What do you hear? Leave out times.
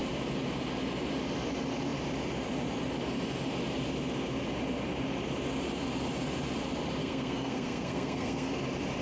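Steady drone of aircraft engines running, with no pauses.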